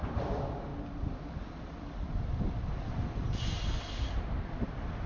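Steady low rumble of wind and traffic noise while a bicycle rides across a long road bridge. A short hiss comes about three and a half seconds in.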